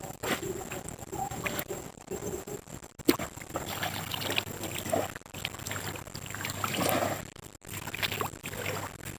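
Shallow water splashing and trickling as hands plunge in to grab a mud crab and lift it out, with irregular small splashes that grow busier about three and a half seconds in.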